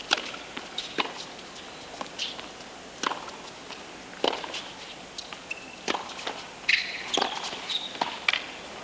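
Tennis ball struck back and forth with rackets in a serve and rally on a hard court: sharp hits about a second apart, with a few short high squeaks of shoes on the court among them.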